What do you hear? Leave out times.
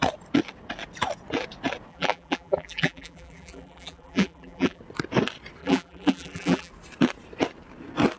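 Shaved ice being chewed.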